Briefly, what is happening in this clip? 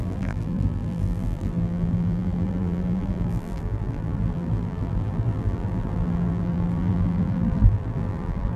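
Low, steady rumble of a car in motion, heard from inside its cabin.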